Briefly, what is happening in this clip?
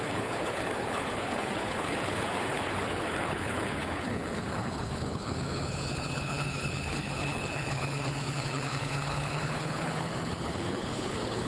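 Quadcopter's electric motors and propellers heard through the onboard camera's microphone during a descent, under a loud rush of air.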